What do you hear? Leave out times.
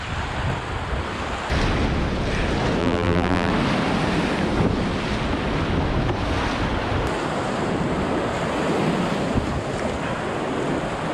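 Loud, steady rush of whitewater rapids crashing around a canoe, with wind buffeting the microphone.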